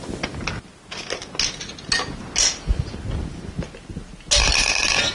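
Scattered light clicks and taps from handling a tape measure against PVC pipe, then a dense rattle lasting about a second near the end.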